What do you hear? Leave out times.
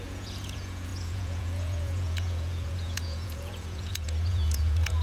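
Outdoor ambience: faint bird chirps over a steady low hum, with a few sharp clicks.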